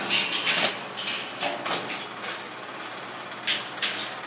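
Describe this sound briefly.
Metal wire birdcage clinking and rattling as a white cockatoo climbs over it.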